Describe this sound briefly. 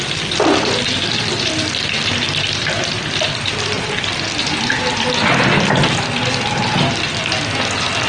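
Ilocos empanadas deep-frying in hot oil in a shallow pan: a steady, dense crackling sizzle. A few sharp knocks stand out.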